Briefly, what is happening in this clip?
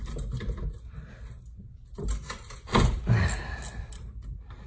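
Ratchet wrench clicking as a 14 mm nut is turned.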